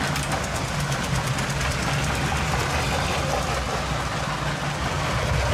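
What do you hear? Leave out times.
Lego 12-volt electric goods train running on its plastic track: the locomotive's red 12-volt motor whirring steadily under a rattle of wheels and wagons. It grows louder and fades several times as the train comes near and moves away.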